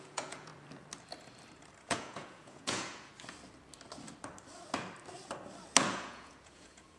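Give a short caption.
Plastic clicks, taps and snaps as an HP Pavilion laptop's keyboard and palmrest are pressed back into place, the keys rattling under the fingers. Irregular.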